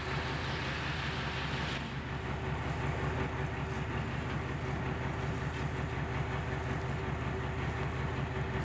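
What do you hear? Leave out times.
Fishing boat's engine running steadily under way, a fast even low pulse with a constant hum over it.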